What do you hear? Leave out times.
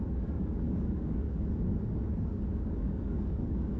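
Steady low rumble of engine and airflow noise inside the cabin of a Boeing 737 MAX 8 with CFM LEAP-1B engines, coming in to land.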